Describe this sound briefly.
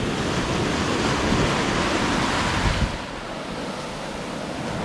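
Ocean surf breaking and washing ashore, swelling and easing as the waves come in, with wind buffeting the microphone.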